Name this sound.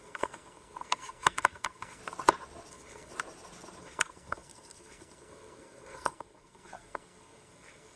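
hand handling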